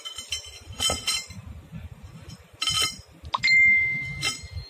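Metal striking a steel pipe: a few sharp clinks, and one loud strike about three and a half seconds in that rings on with a clear tone, fading over about a second.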